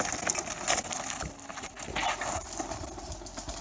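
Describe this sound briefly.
Downhill mountain bike clattering down a rocky slab: irregular rattles and knocks of chain, frame and tyres on rock.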